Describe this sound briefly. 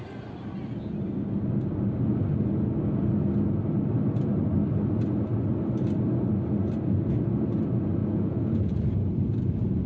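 Steady low road and engine rumble inside a moving car's cabin.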